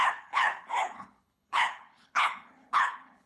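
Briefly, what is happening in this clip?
A Pomeranian barking in short, sharp barks, about fourteen in all.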